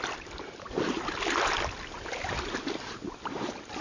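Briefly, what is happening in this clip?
Wading steps and splashing in shallow water beside an inflatable boat.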